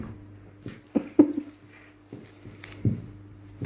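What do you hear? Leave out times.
Serval kitten playing with a wand toy on a tiled floor: a scattering of short, soft thumps and taps from paws and toy hitting the tiles.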